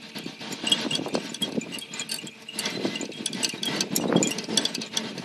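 Soft, irregular knocks and rustling from a person shifting her hands, knees and feet on a yoga mat as she moves from child's pose into downward dog, with faint high tinkling behind.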